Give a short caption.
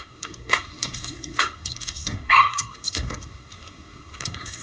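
A small Yorkshire terrier barking in short, high-pitched yaps.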